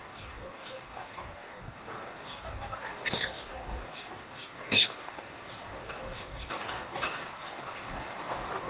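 African grey parrot giving two short, sharp, high calls, about three and four and a half seconds in, amid faint scattered chirps.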